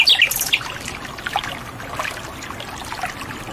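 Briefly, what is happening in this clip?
Common nightingale singing.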